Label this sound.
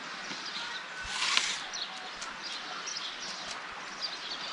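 outdoor ambience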